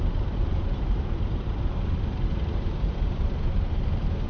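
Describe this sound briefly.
City street traffic.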